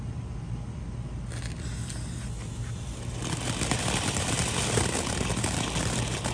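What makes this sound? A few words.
firework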